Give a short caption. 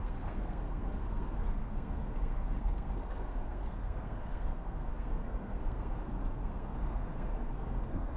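Steady rumble of a truck's engine and tyres, heard from inside the cab while driving.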